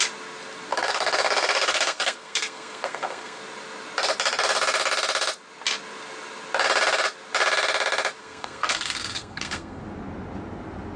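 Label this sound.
impact driver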